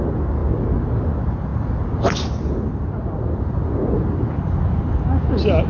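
A driver striking a black matte Volvik Vivid golf ball off the tee: one sharp crack about two seconds in, over a steady low rumble of wind on the microphone.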